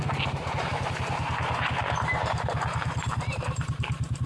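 An engine idling close by with a rapid, even pulsing, cutting off abruptly near the end.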